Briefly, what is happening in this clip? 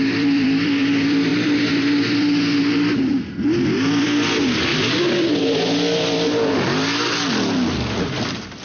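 Pro Open class mud truck's engine at full throttle.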